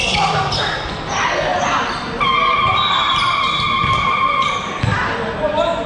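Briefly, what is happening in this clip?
Live indoor basketball game in a large, echoing gym: a basketball bouncing on the hardwood court in many sharp knocks, sneakers squeaking, and players calling out.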